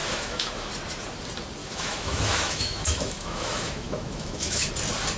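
Handling noises from measuring a steel rod with a tape measure: short rustles and scrapes, with a sharp click about two and a half seconds in.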